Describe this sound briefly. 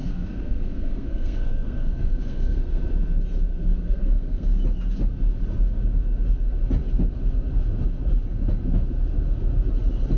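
Tram running on its rails, heard from inside the passenger car: a steady low rumble of wheels and running gear with scattered small clicks and rattles.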